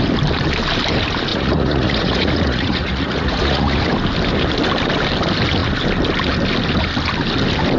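Wind buffeting the microphone over water lapping and splashing against a sailing kayak's hull, with one brief louder slap of water about three and a half seconds in.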